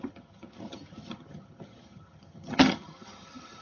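Gear being handled in an inflatable dinghy: scattered light knocks and clunks, then one loud knock near the end, after which a steady hum begins.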